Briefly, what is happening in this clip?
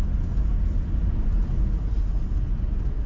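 Toyota 4Runner's engine and tyres heard from inside the cabin while driving on a paved road.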